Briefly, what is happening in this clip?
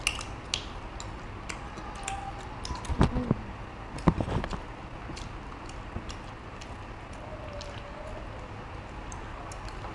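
Eating sounds at a meal: scattered small clicks and taps of tableware and hands on food over a steady background hum.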